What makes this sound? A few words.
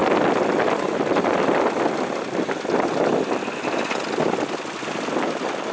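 tractor engine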